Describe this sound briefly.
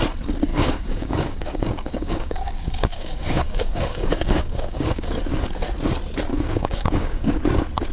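Freezer frost being scraped by hand from the walls of a chest freezer and crunched between the teeth: a constant crisp crackling and crunching.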